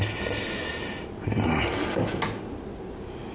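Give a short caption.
Small metal clicks and scrapes of tweezers and a bent wire tool working at the brass parts of a Bowley door lock cylinder being taken apart.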